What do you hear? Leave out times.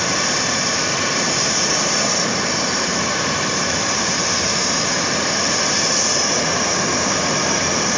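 Eurocopter EC135 helicopter running on the ground.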